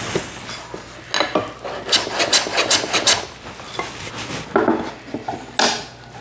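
Hand tool cutting a small chamfer along the back edge of a wooden cleat: a quick run of short scraping strokes about two to three seconds in, with a few sharp knocks of wood and tools, the loudest about six seconds in.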